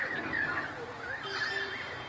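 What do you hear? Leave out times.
Distant shouts and calls of footballers and spectators across an open football ground, short and rising and falling in pitch.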